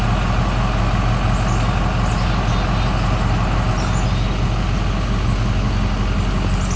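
Truck engine idling steadily: a low, even hum.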